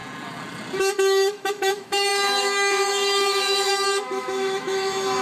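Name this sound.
air horn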